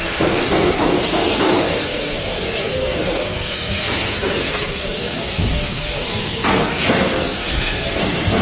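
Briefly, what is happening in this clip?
Steady hissing workshop background noise.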